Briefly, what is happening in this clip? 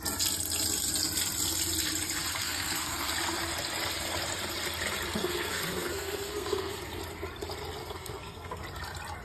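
Melted ghee, just heated to clarify it, poured from a steel pot through a steel mesh strainer into a steel container.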